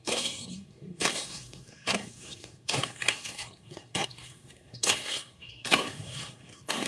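A long-handled hoe chopping into dry, hard soil: about eight to nine strikes at a steady pace of roughly one a second, each a sharp hit that tails off briefly.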